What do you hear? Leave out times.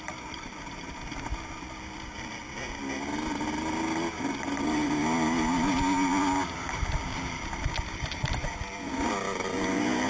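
Vintage motocross motorcycle's engine racing over a dirt track, its revs climbing and dropping again and again through the gears.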